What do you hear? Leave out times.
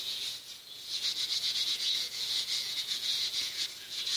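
Steel wool scrubbing a small aluminium stove burner cap by hand.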